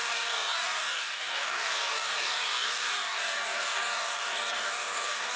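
Multirotor camera drone's propellers and motors giving a steady, high buzzing whine; the pitch dips and rises back about a second in.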